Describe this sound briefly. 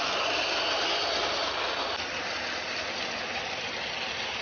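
Battery-powered toy train's small electric motor whirring steadily as the train runs around plastic track, with its wheels rattling over the rail joints.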